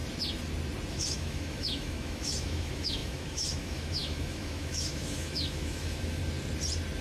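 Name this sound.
bird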